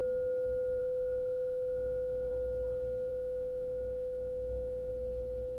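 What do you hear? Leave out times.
A single struck note used for clearing energy: one steady pitch with a fainter higher overtone, ringing on and slowly fading away.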